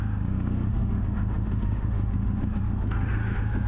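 Benelli TRK 502X's 500 cc parallel-twin engine running steadily as the motorcycle rides along a dirt track, heard from on the bike.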